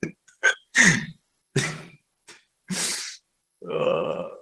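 A man sighing and breathing out heavily several times in short, separate breaths, ending about four seconds in with a longer voiced sigh. The sighs sound exasperated.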